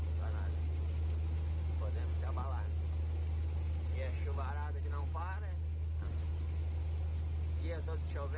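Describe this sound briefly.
Truck engine running, heard from inside the cab as a loud, steady low drone.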